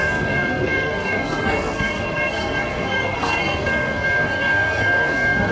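Level crossing warning bells ringing continuously in a steady repeating pattern of high tones, over a low rumble of wind on the microphone.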